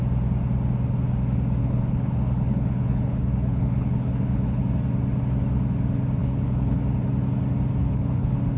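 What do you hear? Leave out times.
Underfloor Cummins diesel engine of a British Rail Class 150 Sprinter running under power as the train moves, heard inside the carriage.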